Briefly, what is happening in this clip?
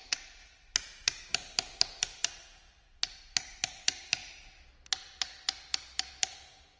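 Stonemason's iron hammer driving a steel chisel into granite.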